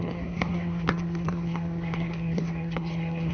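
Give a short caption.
Pickleball rally.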